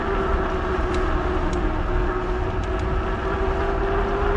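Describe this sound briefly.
Fat-tire e-bike riding along: a steady whine whose pitch drifts slowly up and down with speed, over a low rumble from wind and road.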